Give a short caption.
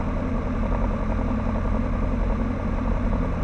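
A Cessna 152's four-cylinder Lycoming engine and propeller idling steadily, heard from inside the cockpit.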